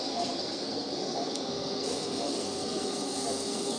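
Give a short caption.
Operating-room background noise with faint, evenly spaced short beeps from a patient monitor.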